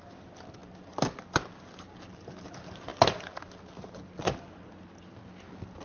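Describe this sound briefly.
A sealed cardboard shipping carton being opened by hand: the seal tape is worked loose and the flaps pulled open, with about five sharp, brief cracks and knocks of cardboard and tape spread through it.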